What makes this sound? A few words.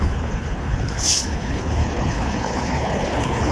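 traffic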